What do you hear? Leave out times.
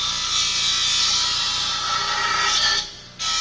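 Bench grinder wheel grinding the steel tip of a dent-repair tool, rounding it off.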